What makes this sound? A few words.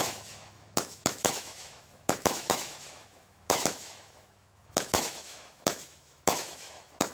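fireworks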